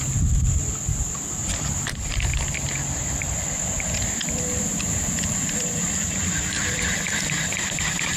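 Steady high-pitched drone of insects. A sharp click comes about two seconds in, then light scattered ticks as a baitcasting reel is cranked to retrieve the lure.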